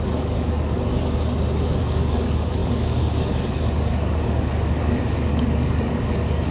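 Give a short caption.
A boat engine running with a steady low drone, unchanging in level.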